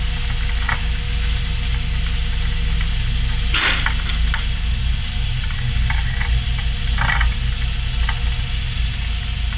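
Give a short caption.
Concrete pump truck running: a steady low engine rumble.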